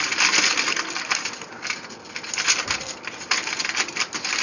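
Aluminium foil being folded and crimped by hand to seal a food packet: a run of crinkling and crackling that eases off briefly about two seconds in, then resumes.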